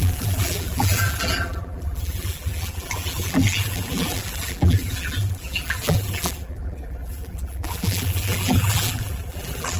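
A hand moving laundry around inside a top-loading washing machine's drum: fabric rustling, with several sharp knocks against the drum and agitator. The washer itself is not running; it has broken down.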